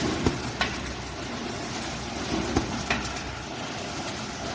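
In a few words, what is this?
bag making machine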